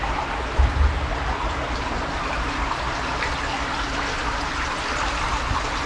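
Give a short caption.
Fast-flowing brook water rushing steadily through a concrete underground culvert.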